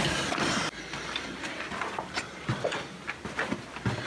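Handling noise from fumbling with a camera and its light: a few sharp clicks and scuffs in the first second, then near quiet with scattered faint ticks.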